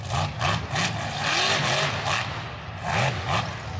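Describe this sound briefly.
Mega truck engines revving hard on a dirt race run.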